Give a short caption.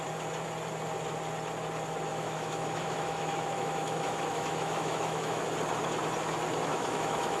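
Tracked combine harvester running steadily with a low hum and a faint whine as it cuts standing grain, growing gradually louder as it comes closer.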